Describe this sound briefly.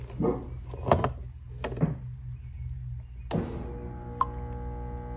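Plastic clicks and knocks as a water line is pushed into a quick-connect fitting on the refrigerator's water filter head.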